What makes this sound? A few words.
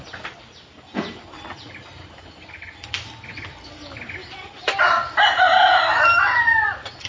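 rooster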